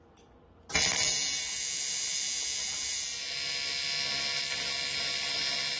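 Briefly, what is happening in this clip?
AC TIG welding arc buzzing on an aluminium cylinder head.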